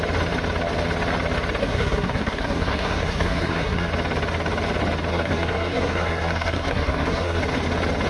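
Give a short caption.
Rescue helicopter's rotors and engine running, a loud steady drone that holds unchanged throughout.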